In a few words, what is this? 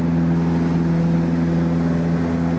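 airplane engine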